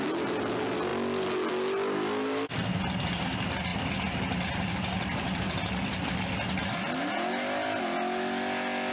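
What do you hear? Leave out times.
Drag-racing cars' engines at the starting line over a steady idling drone.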